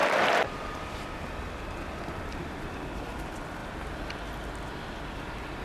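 Loud stadium crowd noise that cuts off abruptly under half a second in, giving way to a steady low rumble of outdoor urban background noise.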